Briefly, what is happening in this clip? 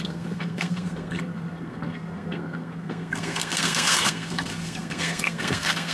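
Someone eating buffalo chicken wings: scattered clicks and mouth sounds of chewing.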